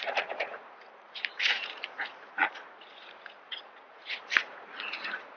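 A black bear moving and nosing about right at the trail camera, making irregular crunches, scrapes and clicks close to the microphone.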